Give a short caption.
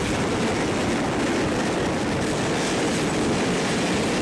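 Freight train of tank wagons rolling past close by: a loud, steady rush of steel wheels on rail, with repeated clacks.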